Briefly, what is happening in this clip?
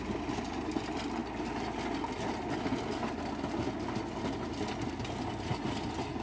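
Farmtrac 6045 45 hp diesel tractor engine running steadily under load, driving a rear rotary tiller that churns and crumbles the soil with a continuous gritty rumble.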